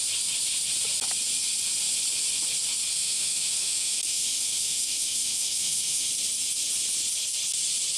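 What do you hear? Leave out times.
Dense summer cicada chorus: a steady high buzz with a fast, even pulsing texture.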